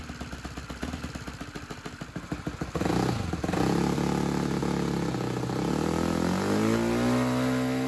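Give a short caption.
Saito 100 single-cylinder four-stroke glow engine turning a propeller.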